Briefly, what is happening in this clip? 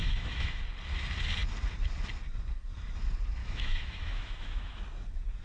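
Wind buffeting an action camera's microphone: an uneven, steady low rumble with stretches of hiss.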